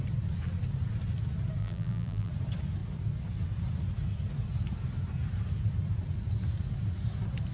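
Outdoor forest ambience: a steady high-pitched insect drone over a constant low rumble, with a few faint ticks and rustles of dry leaves as a macaque forages in the leaf litter.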